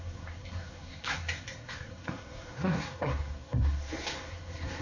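A few soft knocks and clicks from things being handled in a kitchen, with a duller thump a little before three and a half seconds in.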